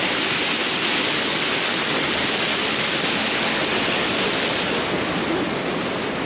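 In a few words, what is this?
flowing water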